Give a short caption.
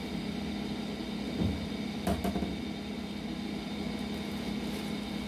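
Steady electrical hum.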